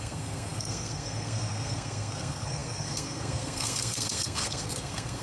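Steady low rumble, with a quick run of small clicks about four seconds in as a socket is worked by hand on the transmission's plastic fill plug.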